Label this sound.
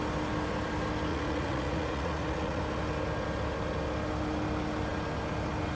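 truck engine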